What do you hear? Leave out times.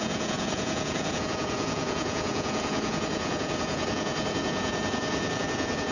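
Helicopter engine and rotor noise heard from on board: a steady, dense noise with a few held tones.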